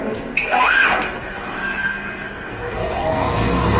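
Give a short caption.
Richpeace CNC template sewing machine stitching.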